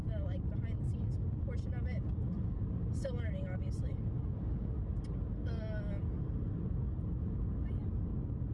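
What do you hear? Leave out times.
Steady low road and engine rumble inside a moving car's cabin, with a woman's voice talking faintly over it.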